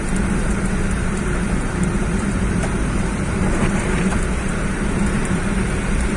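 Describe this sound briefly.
Steady engine and tyre noise inside a moving car's cabin, with a constant low hum.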